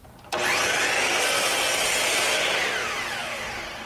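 Compound miter saw switched on about half a second in, its motor whining up to speed and running steadily as it cuts a length off a round Tzalam wood blank. Near the end the trigger is released and the motor winds down with a falling whine.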